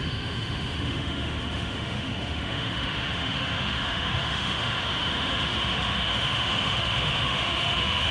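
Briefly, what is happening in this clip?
HO-scale model train running on the layout.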